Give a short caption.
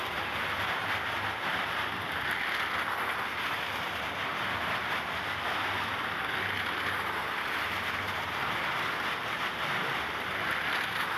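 Cars driving round and round the vertical wooden wall of a well-of-death drum.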